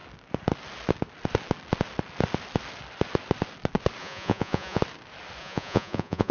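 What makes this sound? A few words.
fireworks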